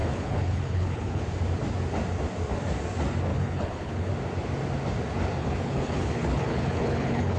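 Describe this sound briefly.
Twilight Express Mizukaze, a JR West 87 series diesel-hybrid train, pulling slowly into a platform as it arrives: a steady low mechanical drone over the rumble of the cars rolling past.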